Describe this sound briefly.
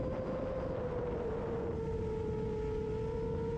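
7-inch FPV quadcopter's Emax Eco II motors and HQ tri-blade propellers whining in flight: one steady buzzing tone that dips and rises slightly with throttle, over a constant rushing noise.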